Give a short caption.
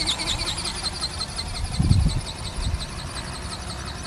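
Steady high-pitched insect buzzing in a rapid pulse, with gusts of wind rumbling on the microphone.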